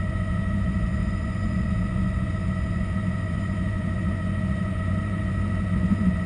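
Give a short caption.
Cabin noise of a Bell 206 JetRanger helicopter in cruise: the Allison 250 turboshaft engine and main rotor making a steady, unbroken drone with a few steady whining tones above it.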